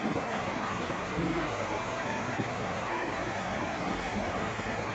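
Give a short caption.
Stream in flood, swollen by hurricane rain, rushing and churning over a small dam spillway: a loud, steady rush of water.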